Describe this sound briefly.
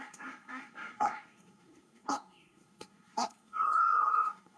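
Around a tame white-breasted waterhen.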